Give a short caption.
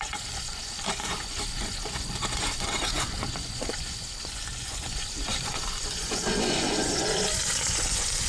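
Prime rib roast sizzling inside a cast-iron camp Dutch oven as the coal-covered lid is lifted with a metal lid lifter, with a few sharp metallic clinks from the lifter and lid.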